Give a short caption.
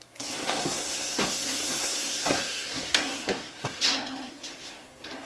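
Steel tape measure being pulled out along a steel chassis rail, its blade rasping and hissing as it runs out, with scattered clicks and knocks.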